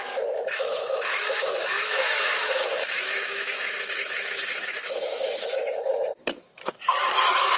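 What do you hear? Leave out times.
Electric motors of a model RC excavator whining as it digs and swings to load a dump truck.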